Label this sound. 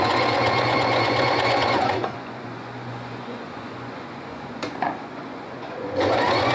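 sewing machine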